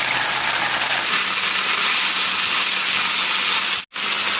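Red curry sauce sizzling steadily in a frying pan as water spinach is added, an even hiss that cuts out for a moment about three and a half seconds in.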